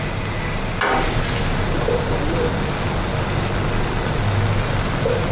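Steady frying hiss from a wok of rice vermicelli cooking on the stove, with a metal spatula clanking against the wok about half a second in and again near the end. The hiss cuts off abruptly a little before the end.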